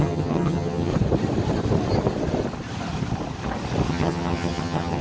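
A Combat Boat 90 under way at speed: wind buffets the microphone hard over the rush of the churning wake and the boat's running noise.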